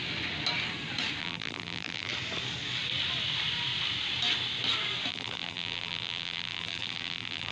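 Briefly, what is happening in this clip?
Chopped chicken and pork sisig sizzling in a hot metal wok while a metal spatula stirs and tosses it, with scattered clicks and scrapes of the spatula against the pan.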